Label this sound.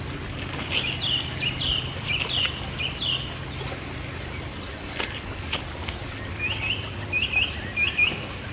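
knocks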